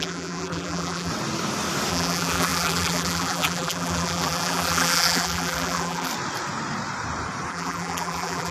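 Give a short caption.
Steady road traffic noise: vehicle engines rumbling in the background, swelling in loudness a few times.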